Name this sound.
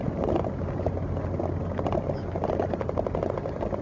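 car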